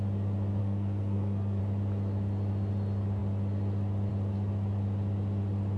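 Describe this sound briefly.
A steady low electrical hum with a fainter overtone an octave above, over light hiss, unchanging throughout.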